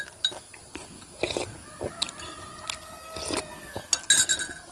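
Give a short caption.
A metal spoon clicking against a ceramic bowl, with chewing while eating.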